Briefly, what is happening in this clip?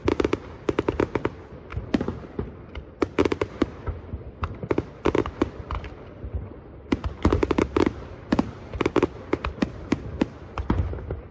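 Fireworks display: aerial shells bursting in a rapid, irregular barrage of bangs and crackles.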